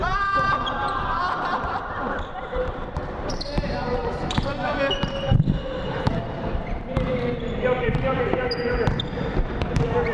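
Basketball being dribbled on a hardwood gym floor, with players' shouts and short high squeaks of shoes, ringing in a large hall.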